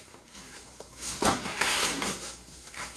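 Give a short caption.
Cardboard shipping box being opened and pulled off by hand: flaps rustling and cardboard scraping in irregular bursts.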